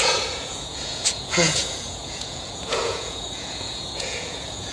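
Heavy breathing of a man exerting himself through burpees: a hard exhale every second and a half or so, one with a short grunt, over steady crickets chirping.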